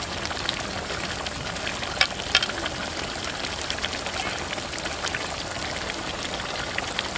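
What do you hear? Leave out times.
Stingray curry simmering in a large iron kadai over a wood fire: a steady sizzling, bubbling hiss, with a few sharp crackles.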